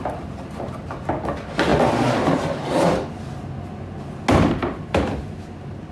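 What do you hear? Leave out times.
A wooden mini table easel slides out of its cardboard box with a scraping rustle. A few sharp wooden knocks follow as it is stood on a glass tabletop.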